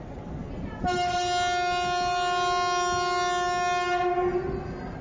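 Train horn sounding one long, steady blast of about three seconds that starts abruptly about a second in, over a low rumbling background.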